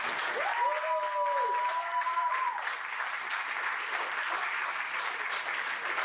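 Wedding guests applauding steadily. About half a second in, a drawn-out cheer rises over the clapping for about two seconds.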